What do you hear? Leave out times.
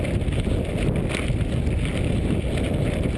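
Mountain bike rolling over a loose gravel and rock track, tyres crunching and the bike rattling with frequent small clicks, under heavy wind buffeting on the microphone.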